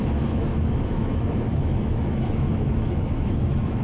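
Mercedes-Benz truck's diesel engine and tyre noise heard from inside the cab while cruising at steady speed on the highway, an even low drone with no change.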